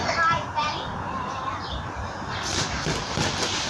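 Three quick punches landing on a hanging heavy bag: sharp thuds about a third of a second apart, starting about two and a half seconds in.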